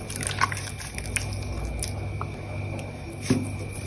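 Soft wet squelches of raw beef spleen and chicken feet being handled and set into a bowl by a gloved hand, with a sharper knock about three and a half seconds in, over a steady low hum.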